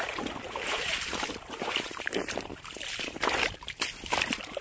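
Shallow seawater splashing and sloshing in uneven surges as someone wades through it.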